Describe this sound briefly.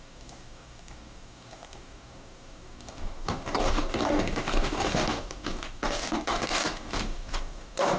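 A trading-card hobby box being torn open.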